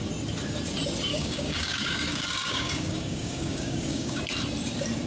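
Small metal brake wheel-cylinder parts clinking and scraping as they are handled. There is a burst of scraping and rattling about two seconds in, a single sharp click near the end, and a steady low rumble underneath.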